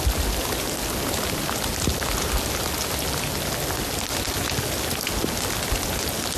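Light freezing rain falling: a faint steady hiss with scattered single drops ticking.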